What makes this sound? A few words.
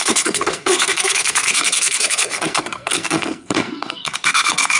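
knife scraping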